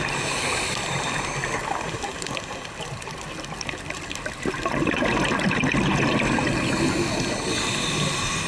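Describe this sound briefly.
Scuba diver breathing through a regulator underwater.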